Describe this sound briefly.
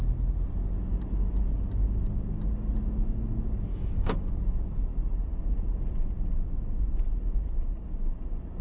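Toyota Land Cruiser Prado driving along a street: steady engine and road rumble.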